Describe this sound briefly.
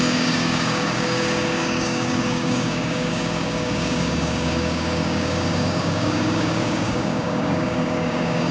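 Claas Jaguar self-propelled forage harvester running under load, picking up and chopping grass, with a tractor's engine running alongside; a steady, loud mechanical drone with a constant engine hum.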